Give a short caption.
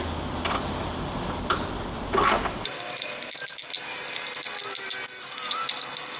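Small metallic clicks and ticks of a 2.5 mm Allen key turning the bolt of a jack nut, a steel fork holding the nut against the door panel.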